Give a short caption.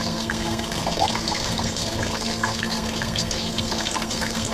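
Steady trickling, dripping water over a low sustained hum.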